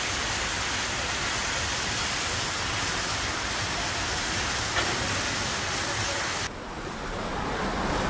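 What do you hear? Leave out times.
Water rushing and splashing steadily as it pours from a water slide's chute into a splash pool.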